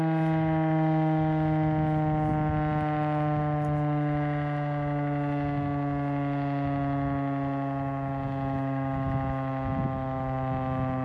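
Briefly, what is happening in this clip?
Republic STH-10 outdoor warning siren sounding a steady alert tone. Its pitch slowly falls throughout.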